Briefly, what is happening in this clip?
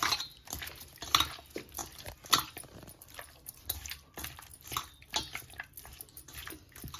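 Raw chicken pieces being mixed and kneaded by hand with a wet marinade in a steel bowl: a continuous run of irregular wet squelches and clicks, with bangles on the wrist knocking against the bowl.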